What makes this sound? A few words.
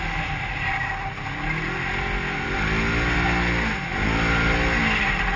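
UTV engine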